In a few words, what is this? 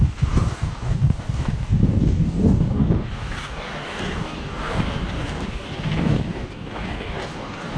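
wind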